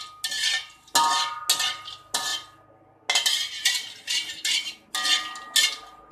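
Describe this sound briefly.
Metal fork scraping and clinking against a metal wok as whole spices are stirred in oil.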